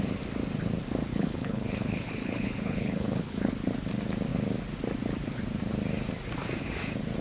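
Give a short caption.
Domestic tabby cat purring steadily close up while kneading a soft bed, a low, fast-pulsing rumble that signals a relaxed, content cat.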